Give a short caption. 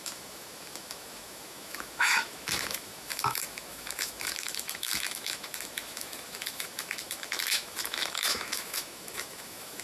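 Plastic wrapping crinkling and small plastic parts clicking as a model airliner and its stand are unwrapped and handled by hand.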